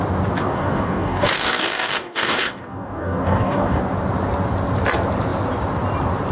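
Makita 18V cordless impact driver hammering on the lawn tractor engine's flywheel nut: a rattling burst of under a second about one and a half seconds in, then a brief second burst. A single light clack follows a few seconds later.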